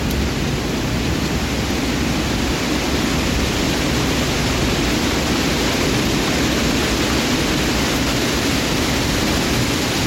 Sound effects > Natural elements and explosions
THUN-Samsung Galaxy Smartphone, CU Thunderclap, Boomer, Rumble, Heavy Staticish Rain Nicholas Judy TDC
A single thunderclap, boomer and rumble with distant heavy rain static.
boomer, clap, distant, heavy, Phone-recording, rain, rumble, single, static, thunder, thunderclap